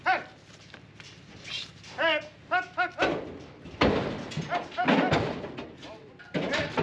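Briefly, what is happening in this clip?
Heifers being loaded into an aluminium livestock trailer: repeated thuds and clatters of hooves on the trailer floor and bodies knocking its sides, mixed with people's shouted calls driving them in.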